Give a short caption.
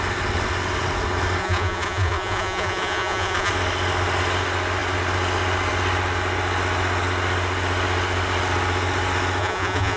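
John Deere 7020 tractor's six-cylinder diesel engine running steadily under load as it pulls a tillage disk, with a deep, even hum and a few steady higher tones over it.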